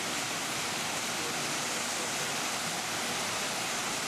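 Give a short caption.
Rock waterfall cascading in tiers over boulders into a stream: a steady, full rush of falling and splashing water.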